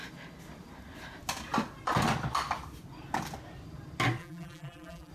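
A few sharp knocks and clatters of things being handled in a kitchen, loudest in a quick cluster about one and a half seconds in, with a lighter knock a little later and a last sharp one past four seconds.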